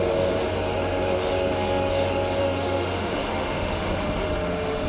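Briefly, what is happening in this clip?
Small two-stroke engine of a vintage moped running steadily at cruising speed, heard from the handlebars.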